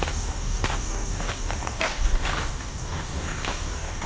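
Footsteps of a person walking on a paved path, faint light steps at about two a second.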